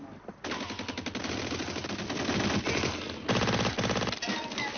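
Automatic gunfire: rapid, continuous machine-gun bursts that start just under a second in and are loudest about three and a half seconds in.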